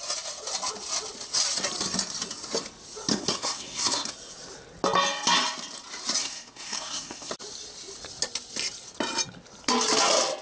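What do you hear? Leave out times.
A metal spoon stirring and scraping in a cooking pot in irregular strokes, with pots and dishes clinking.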